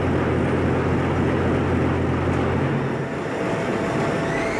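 Poyatos Novabloc concrete block production line running: a loud, steady mechanical din with a low hum. The hum drops away about three seconds in, and near the end a machine whine starts and rises in pitch.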